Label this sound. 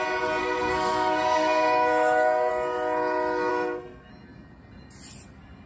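train horn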